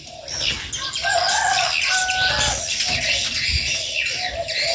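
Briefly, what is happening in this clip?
Birds in an aviary: doves cooing in low, gliding calls, with wings flapping and small birds chirping throughout.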